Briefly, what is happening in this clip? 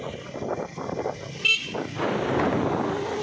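Motorcycle ride on a dusty town road.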